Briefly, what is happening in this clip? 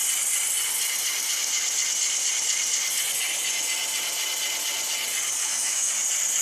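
CNC wood lathe turning a large wooden blank, its cutting tool peeling off long shavings.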